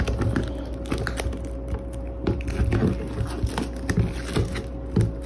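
Clear plastic shrink-wrap crinkling as it is picked at and peeled off a metal collector's tin, with scattered light clicks and crackles.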